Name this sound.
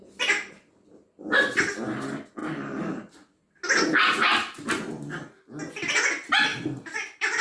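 puppy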